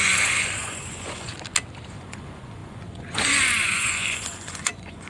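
Baitcasting reel spool whirring as line pays out on a cast, twice, each run lasting about a second and followed soon after by one sharp click from the reel.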